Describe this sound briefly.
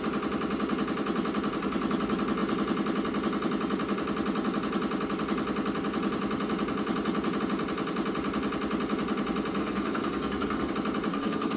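Ricoma MT 2002-8S multi-needle embroidery machine stitching lettering into a terry kitchen towel: a fast, steady needle rattle that runs on at an even pace.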